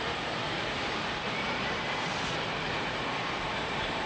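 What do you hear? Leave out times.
Steady, even din of a large busy hall.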